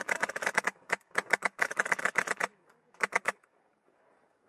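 Airsoft rifle firing on full auto in several short bursts of rapid cracks, about ten shots a second, stopping about three and a half seconds in.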